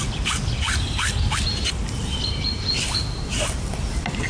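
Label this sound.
bird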